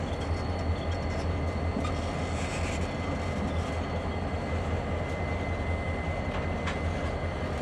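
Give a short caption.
Norfolk Southern and CSX diesel-electric locomotives rolling slowly past, their engines running with a steady low rumble.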